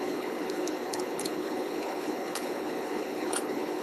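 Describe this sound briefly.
A metal spoon clinking and tapping against glass jars and a steel bowl, with many quick irregular clinks, as jelly is spooned into the jars.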